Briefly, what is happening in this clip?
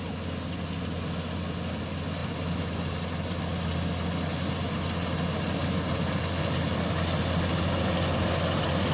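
Kubota DC-105X rice combine harvester running steadily as it cuts rice: diesel engine hum and threshing machinery.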